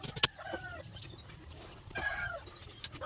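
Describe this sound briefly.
Chickens clucking, with roosters crowing, repeated calls throughout. A few sharp knocks come from the bamboo frame being handled.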